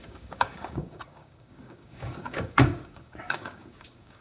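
Screwdriver clicking, scraping and knocking against the plastic access panel and cabinet at the bottom front of a front-load washer: scattered clicks and knocks, the loudest about three seconds in.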